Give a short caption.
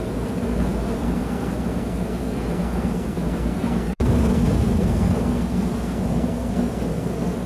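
Combined rice milling machine running steadily while milling a hopper-load of paddy rice.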